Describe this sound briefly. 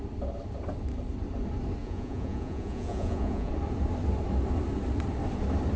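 MÁV Bzmot diesel railbus running along the line: a steady low engine and running drone, with wheels clicking over rail joints now and then, growing gradually louder.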